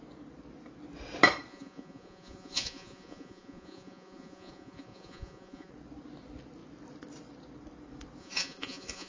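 A ceramic plate clinks once about one and a half seconds in, with a short ringing tone, then a lighter tap a second later and a few soft taps near the end. A faint steady hum runs underneath.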